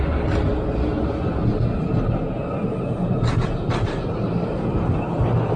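Articulated electric tram passing close by on street track: a steady low rumble of motors and wheels on the rails. A couple of sharp clacks come about three and three and a half seconds in.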